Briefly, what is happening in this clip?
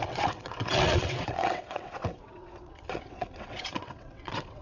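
Ice cubes scooped and dropped into two plastic cups.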